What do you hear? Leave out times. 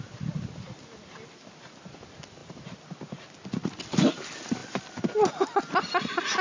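A yearling horse's hoofbeats on a dirt track as it canters.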